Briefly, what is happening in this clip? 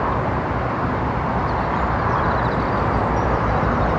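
Rumble of distant motor vehicle noise with a low engine hum.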